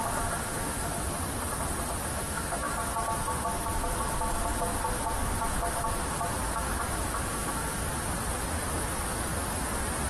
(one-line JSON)
{"title": "path of seasons, august forest, piramida - wind rattle, crickets", "date": "2014-08-11 21:15:00", "description": "evening forest ambience", "latitude": "46.58", "longitude": "15.65", "altitude": "376", "timezone": "Europe/Ljubljana"}